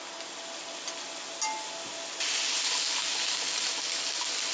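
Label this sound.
frying onions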